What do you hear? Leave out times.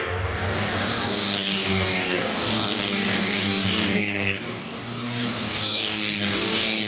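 Racing motorcycle engines at high revs as bikes pass one after another, the pitch sliding up through the gears and falling away, swelling and fading with each pass.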